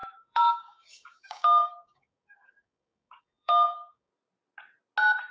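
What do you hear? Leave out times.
Touch-tone phone keypad beeps as a card number is keyed into an automated bank phone menu: about a dozen short two-note beeps at an uneven pace.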